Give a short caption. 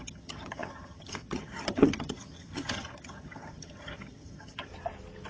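Shallow seawater splashing and sloshing around a wader's legs and hands working under the surface, with scattered short splashes and clicks.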